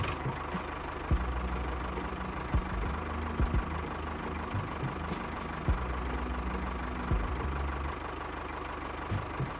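Tractor engine running steadily with a knocking rattle and a thin steady whine.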